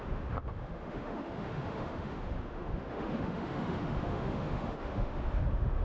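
Surf washing and breaking against the granite blocks of a jetty, with wind buffeting the microphone.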